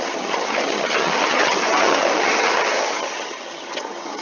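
Ocean surf breaking and washing up the sand at the water's edge: a rushing hiss of foam that swells about a second in, then eases as the swash runs out.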